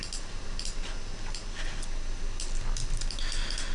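Light, irregular clicks of a computer keyboard and mouse, several a second with short gaps.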